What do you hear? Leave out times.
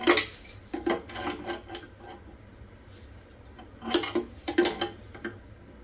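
Adjustable (crescent) wrench clinking against a threaded fitting as it is fitted and tightened. The sound is a series of sharp metal clicks in scattered clusters, with short pauses between them.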